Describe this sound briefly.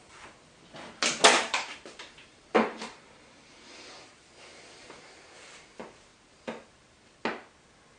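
Kitchen knife chopping vegetables on a cutting board over a wooden table: separate sharp chops.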